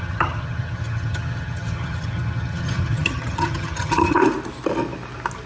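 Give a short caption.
Metal parts of a hydraulic oil filter being handled over a plastic tub of drained oil: scattered knocks and clinks with wet oily handling.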